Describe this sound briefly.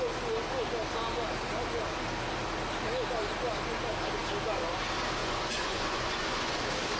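MCI 96A3 coach's diesel engine idling steadily while the bus stands at a stop, heard from inside the cabin.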